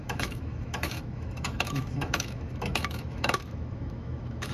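Coins clinking in a snack vending machine's coin return cup as $4 in change comes out: a string of irregular sharp clinks.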